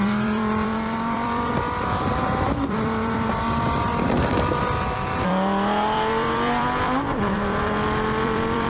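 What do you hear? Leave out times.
Heads-and-cam Dodge Viper V10 heard from inside the car, pulling hard at full throttle with the note rising through each gear and dropping back at several quick upshifts.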